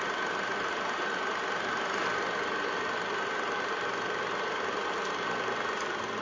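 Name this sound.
machine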